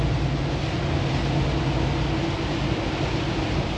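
Steady drone of a semi truck's diesel engine and road noise, heard inside the cab while driving.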